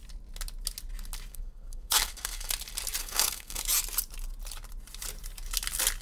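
Silver foil wrapper of a Panini Chronicles baseball card pack being torn open and crinkled by hand, in an uneven run of crackles and rips, the loudest a little after two seconds in.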